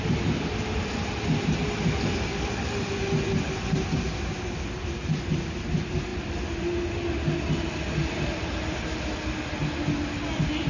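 Subway electric train rolling into the station and slowing, its wheels knocking over rail joints, with a motor whine that falls steadily in pitch as it brakes.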